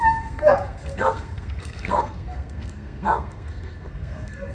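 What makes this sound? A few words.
dog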